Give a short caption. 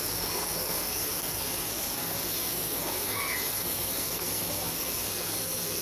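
Steady hiss of garden water spray falling, with a constant high-pitched edge to it.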